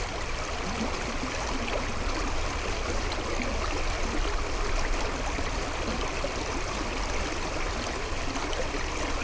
Pačkėnai, Lithuania, the river
river Viesa. fallen trees form some kind of dam.
Utenos apskritis, Lietuva, 18 February 2020